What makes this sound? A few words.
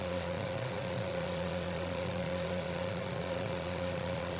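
hum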